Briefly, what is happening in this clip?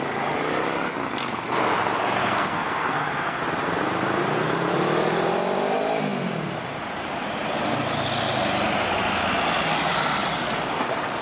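Busy city road traffic.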